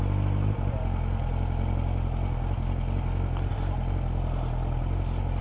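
Suzuki Bandit 600's inline-four engine running steadily at low revs, with a small click a little under a second in.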